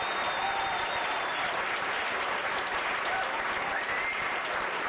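Audience applauding steadily, with a high held whistle through the first second or so and another shorter one about four seconds in, and a few voices calling out.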